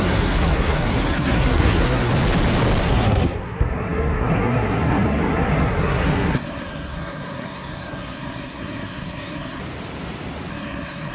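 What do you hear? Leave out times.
Whitewater rushing around a kayak running a rapid, a very loud steady roar, with abrupt jumps where the footage is cut.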